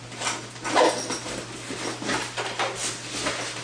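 Handling noise of a plastic Nerf blaster and a backpack being picked up and put on: scattered rustles and soft knocks, the loudest knock about a second in.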